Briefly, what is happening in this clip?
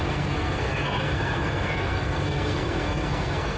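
Inside a C830C Alstom Metropolis metro car pulling into a station: a steady low rumble of the wheels and running gear, with a couple of brief faint high squeaks.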